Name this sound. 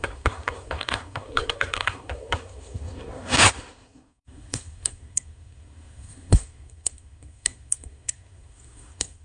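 scrub brush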